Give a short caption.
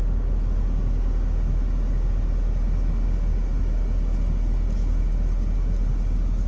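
Car running slowly on a wet road, heard from inside the cabin.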